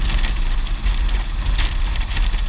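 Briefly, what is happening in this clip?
Motorcycle engine running steadily at cruising speed, heard under heavy wind rumble and buffeting on the helmet-mounted microphone.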